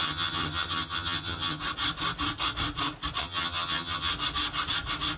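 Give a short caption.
Big coarse rough-cut hand file rasping down the glued joint of an antler thumb stick held in a vise, in steady back-and-forth strokes that stop briefly a few times.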